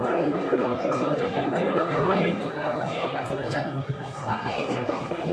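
Many people talking at once: indistinct, overlapping chatter of a room full of students.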